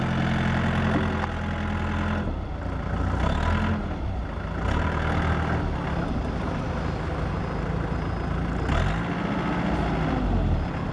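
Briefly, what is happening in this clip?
Diesel engine of a Volvo EW55 wheeled mini excavator running under working load.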